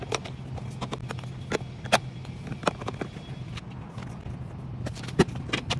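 Scattered sharp plastic clicks and knocks from handling a Milwaukee FUEL cordless wet/dry vacuum's hard case, hose and attachments as it is packed away, over a faint steady low hum.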